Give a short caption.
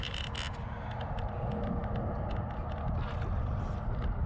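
Steady, uneven wind rumble on the microphone.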